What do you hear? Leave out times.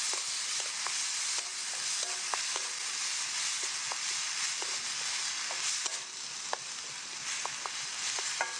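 Butter sizzling and spitting in a metal pan while a wooden spoon stirs through it.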